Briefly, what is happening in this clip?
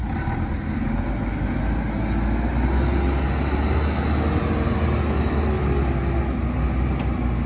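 JCB 3CX backhoe loader's diesel engine running, rising and falling in pitch as the machine drives and works its loader bucket.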